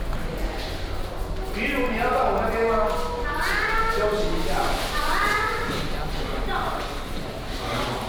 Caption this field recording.
In the hall, At the university